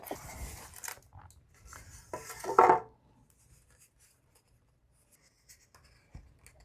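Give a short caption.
Tape on a foam packing block being cut and peeled, with foam scraping and rubbing as the block is pulled open.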